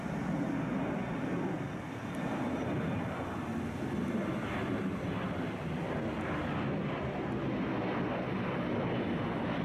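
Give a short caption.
Boeing 737-500's twin CFM56-3 turbofan engines as the jet passes low overhead and climbs away on a missed approach.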